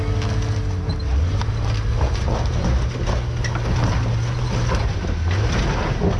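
An off-road 4x4 truck's engine running steadily on a rock trail, its pitch dropping about five and a half seconds in.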